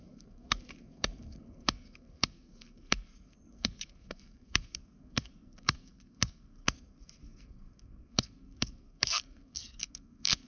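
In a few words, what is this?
knife chopping wood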